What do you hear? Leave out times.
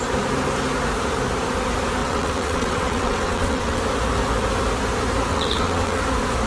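Honeybees buzzing in a steady hum around an open hive as frames of comb are worked out of the box.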